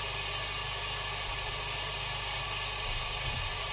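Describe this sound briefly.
Nitto Kohki Medo LA-80B linear air pump running steadily: a low, even mains-frequency hum with a broad hiss of air.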